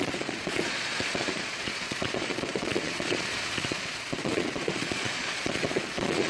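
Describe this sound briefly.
Fireworks going off directly overhead at close range: a dense, unbroken crackle of many rapid sharp pops.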